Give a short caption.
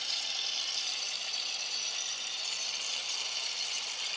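Mollar Professional HPW500, a small 500-watt electric pressure washer, running as its nozzle jets water onto an air-conditioner evaporator coil: a steady hiss of spray with a mechanical rattle beneath.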